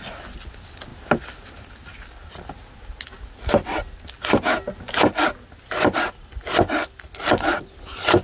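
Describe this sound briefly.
A large cleaver chopping long green peppers on a wooden cutting board.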